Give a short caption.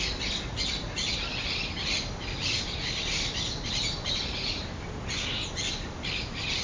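A mix of wild birds chirping and calling.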